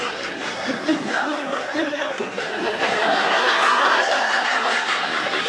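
A live audience laughing for several seconds, with one woman's distinctive laugh standing out above the rest.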